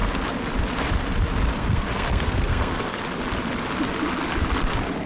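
Steady rain falling, pattering on the plastic sheeting draped over a tent.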